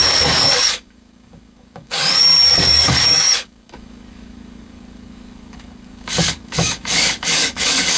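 Ridgid cordless drill running in two short runs of about a second each, its motor whine rising as the trigger is pulled, boring pilot holes into an RV's thin interior wall to mount a solar charge controller. Several short bursts of noise follow near the end.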